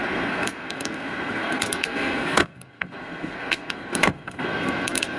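Hatchet splitting firewood on a wooden chopping block: three sharp wooden knocks from about halfway on, the last the loudest. Under them run the steady rush of a river and the small pops of a campfire.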